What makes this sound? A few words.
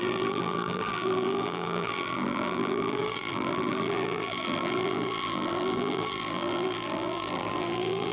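car engine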